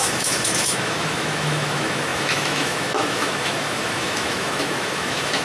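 Plastic Lego bricks clicking and tapping as pieces are handled and pressed together: a few scattered sharp clicks, the loudest about three seconds in.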